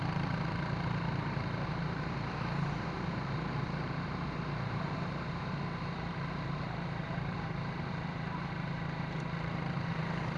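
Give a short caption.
Small engine running steadily under load as the vehicle carrying the camera rides along.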